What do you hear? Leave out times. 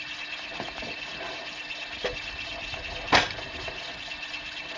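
Homemade belt-driven mechanical log splitter running steadily with a hum, its gearbox-driven cleaver chopping down through firewood rounds.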